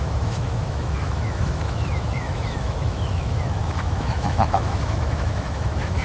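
Steady low wind rumble on the microphone, with a run of short, falling bird chirps from about one to three seconds in.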